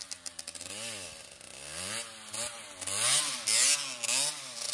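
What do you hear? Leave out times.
Motorcycle engine revving up and down over and over as the bike is ridden in wheelies and tight circles.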